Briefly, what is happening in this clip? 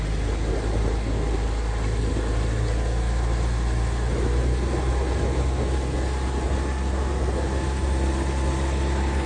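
Four-stroke outboard motor running steadily at cruising speed, its low hum under the rush of the wake.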